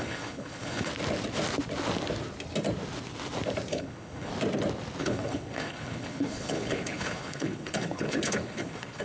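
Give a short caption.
Irregular metal clinks, taps and knocks of hand work fitting a new carburetor onto a V8's intake.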